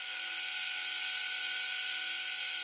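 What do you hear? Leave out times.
A tool post grinder, a small motor-driven spindle with an abrasive stone, grinds the face of a hardened 4140 steel block spinning in a lathe.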